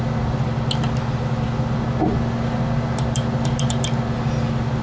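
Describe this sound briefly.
Computer mouse button clicks.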